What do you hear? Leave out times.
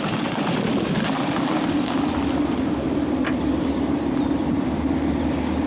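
1984 Dodge D150 pickup's 3.7-litre slant-six gas engine running steadily.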